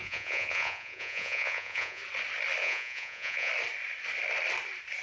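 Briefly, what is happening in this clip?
Fingers working through curly hair thick with shampoo lather: an irregular run of wet squishing and crackling of the suds.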